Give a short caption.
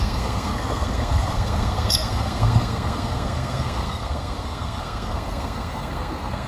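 Small creek trickling over a little cascade. After a cut the water is fainter.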